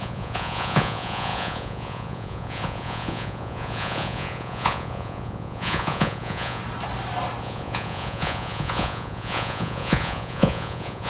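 A spoon stirring a thick sugar-and-water paste in a container, with irregular scraping and clicking against the sides.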